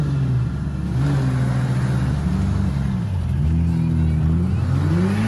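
Jeep Cherokee engine revving up and easing off several times in a row, over a steady low rumble.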